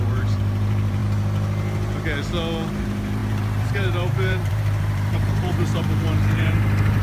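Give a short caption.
A 1984 Dodge Daytona Turbo Z's turbocharged 2.2-litre four-cylinder engine idling steadily.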